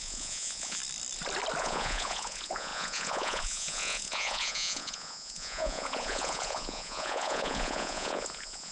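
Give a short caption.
Small hooked sooty grunter splashing at the water's surface in irregular bursts as it is reeled in to the bank.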